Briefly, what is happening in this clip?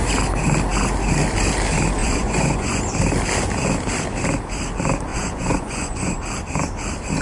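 Bow drill in use.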